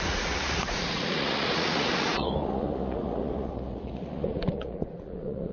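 Rushing river water with wind on the microphone. About two seconds in, the sound turns suddenly dull and muffled as the microphone goes under the water, and a few faint knocks and clicks follow.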